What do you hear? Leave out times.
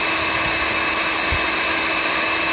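Handheld electric heat gun blowing steadily, its fan whirring with an unchanging hum, as it heats wood pellets in a pizza-oven burner tray to light them.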